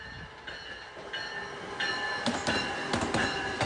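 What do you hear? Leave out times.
Amtrak Northeast Regional train hauled by an ACS-64 electric locomotive passing.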